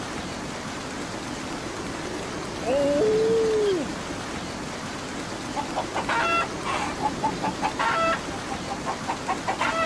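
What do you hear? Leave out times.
Steady rain hissing throughout.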